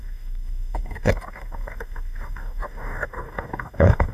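A few sharp knocks and light taps: one about a second in and a quick couple near the end, over a low steady room hum.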